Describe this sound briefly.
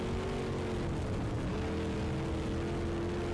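B-Mod dirt track race car's V8 engine running hard, heard from on board, loud and steady.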